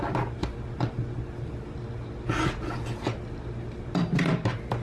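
Light clicks and knocks of a rotary cutter and a quilting ruler being handled and set down on a cutting mat, with a louder cluster of knocks about four seconds in and a brief rustle of cut T-shirt fabric.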